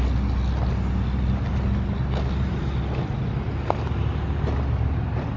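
A motor vehicle's engine running at a steady idle: a low, even hum over background noise.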